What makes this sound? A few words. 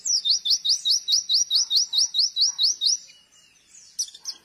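white-eye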